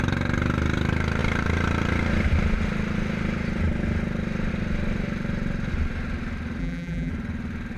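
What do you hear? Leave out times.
Off-road motorcycle engine running hard as the bike is ridden over rough grass.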